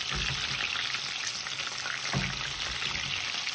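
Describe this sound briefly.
Chicken thighs sizzling in hot olive oil in a stainless steel frying pan, a steady frying hiss, while the meat browns. A few low knocks come at scattered moments.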